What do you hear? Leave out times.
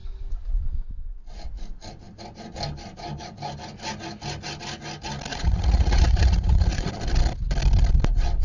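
Large hacksaw cutting through a metal coolant pipe. The strokes come in spells.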